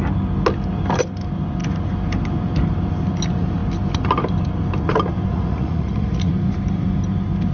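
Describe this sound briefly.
Steady low machine hum with scattered sharp metallic clicks and clinks of hand tools on an air conditioner's refrigerant fittings during a pump-down.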